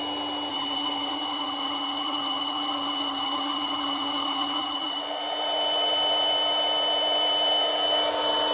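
Electric air pump running steadily, blowing air into a chamber of an Intex Excursion 5 inflatable boat. It gets a little louder about halfway through.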